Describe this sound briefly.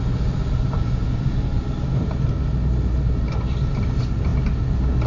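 Kobelco excavator's diesel engine running steadily as the boom swings out and lowers the bucket.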